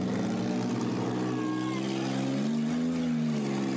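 Demolition derby minivan engines running hard and steady, with the revs climbing and falling back about three seconds in.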